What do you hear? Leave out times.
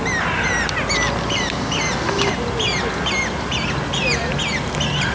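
Birds chirping.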